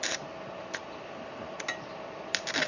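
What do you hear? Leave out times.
WeWell Ecomix 200 inverter stick welder burning a 2.6 mm electrode: the arc crackles and sputters in short bursts.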